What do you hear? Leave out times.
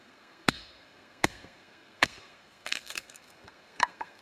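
Hatchet chopping and splitting small pieces of wood into kindling.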